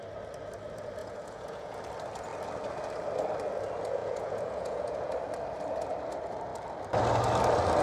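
Gauge 1 model goods train of loaded coal wagons rolling along garden track: a steady rumble of wheels that grows louder as it passes, with quick light clicking over the rail joints. About six and a half seconds in it jumps suddenly louder.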